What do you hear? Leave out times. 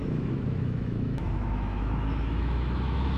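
Wind buffeting a rider's camera microphone on a moving bicycle, a steady low rumble with road hiss, mixed with motor traffic noise.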